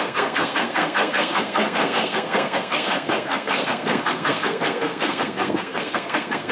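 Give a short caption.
Steam-hauled heritage train under way: steady hiss and running noise with regular exhaust chuffs repeating through, and wheels clicking over the rails.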